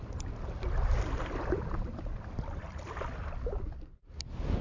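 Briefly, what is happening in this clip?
Wind buffeting the microphone as a low rumble, over water lapping around a kayak, with a few sharp clicks from handling a baitcasting rod and reel.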